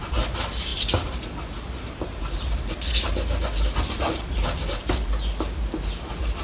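Soft pastel stick rubbing and scratching across textured pastel paper in a series of short strokes, faint.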